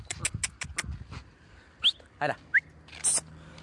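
A small dog giving a few brief high whines and squeaks, short rising notes a little past the middle, after a run of light clicks.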